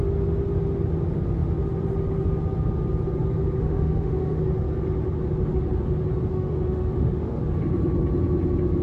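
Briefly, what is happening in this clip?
Liaz ML diesel engine of a 1984 Karosa LC736.00 bus running steadily on the road, heard from inside the passenger cabin with road and tyre noise.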